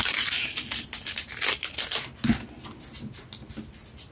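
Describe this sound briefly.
Small clear plastic bag of diamond-painting drills crinkling and rustling as it is handled, with a few light knocks.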